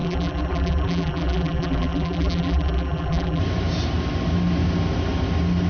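Denver airport's rubber-tyred automated people-mover train running through its tunnel, heard from inside the car: a steady low rumble with a thin, steady whine above it.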